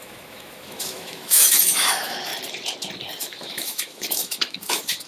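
A sudden loud crash about one and a half seconds in, its ringing fading over the next second, followed by scattered light ticks.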